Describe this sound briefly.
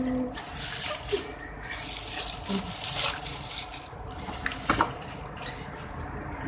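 Plastic bag and cardboard food box rustling and crinkling as they are handled, in stretches with short pauses between them.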